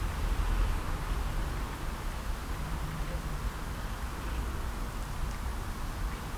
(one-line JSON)
{"title": "Erfurt, Stadion Ost, Erfurt, Germany - Erfurt, Stadion Ost Tram stop ambience", "date": "2020-07-27 18:15:00", "description": "soft, sharp, and fast movements, gentle winds.\nRecording gear: LOM MikroUsi Pro, Zoom F4 Field Recorder.", "latitude": "50.96", "longitude": "11.04", "altitude": "218", "timezone": "Europe/Berlin"}